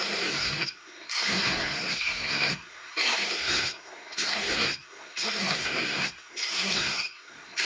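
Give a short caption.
Mini wood lathe's small motor spinning up, running with a steady whine as the honey dipper turns, with two louder stretches early on.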